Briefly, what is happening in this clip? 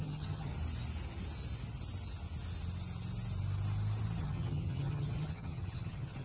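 Steady high-pitched chorus of cicadas.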